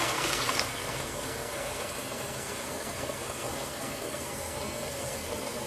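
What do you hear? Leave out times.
Toilet flushing.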